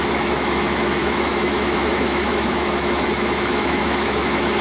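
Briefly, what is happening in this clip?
Ninja Professional countertop blender running on its high setting, blending salsa: a loud, steady motor whine.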